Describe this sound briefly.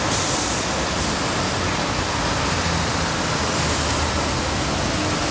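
Steady street traffic noise from vehicles and dump trucks queued on the street below, a continuous rumble and hiss.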